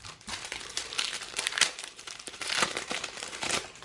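Foil Match Attax trading-card packet crinkling in the hands in irregular bursts as it is opened and the cards are taken out.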